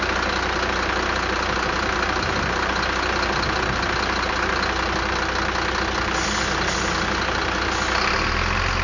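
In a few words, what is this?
freight train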